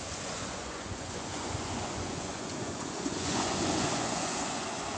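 Sea surf breaking and washing onto a pebble beach, a steady rush that swells louder as a bigger wave comes in about three and a half seconds in.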